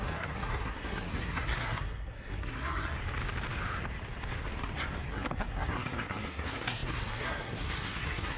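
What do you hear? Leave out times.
Steady wind buffeting on an action camera's microphone as a Canyon Strive enduro mountain bike descends a dirt trail at speed, with tyre noise and frequent short knocks and rattles from the bike going over bumps.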